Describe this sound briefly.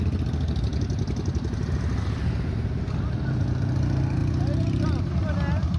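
Harley-Davidson V-twin motorcycles riding past at low speed one after another, their engines rumbling steadily.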